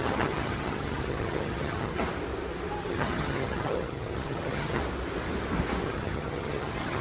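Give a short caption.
Hurricane Roslyn's wind and driving rain, a loud, steady rush that swells in gusts.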